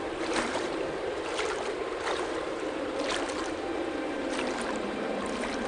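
Dye liquid sloshing and splashing as a stick stirs tied cloth bundles in a metal vat, with a swish about once a second over a steady drone.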